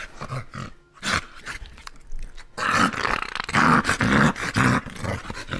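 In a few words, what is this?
dog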